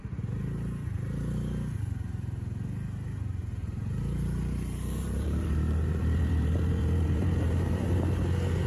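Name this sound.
motorcycle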